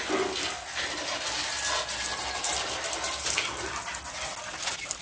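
Water spraying onto a soaped car engine bay to rinse it, an uneven hiss and splash.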